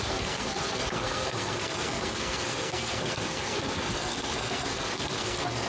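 Rain falling steadily, with scattered drops ticking, while metal-tube wind chimes ring faintly now and then in the wind.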